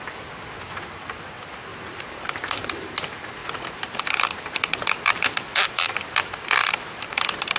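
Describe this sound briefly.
Thunderstorm: a steady hiss of rain, with runs of sharp ticks of close drops.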